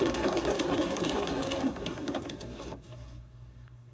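Domestic sewing machine running fast, stitching an overcast zigzag along a fabric edge with an overcasting foot, then slowing and stopping about two to three seconds in.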